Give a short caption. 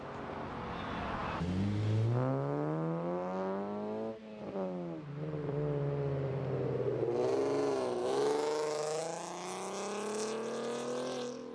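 Several performance cars accelerating hard away one after another, their engines revving up through the gears in repeated rising sweeps with breaks at the shifts.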